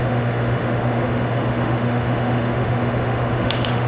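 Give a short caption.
Steady low hum over a background hiss.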